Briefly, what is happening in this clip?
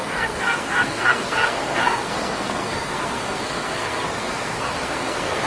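A gull calling.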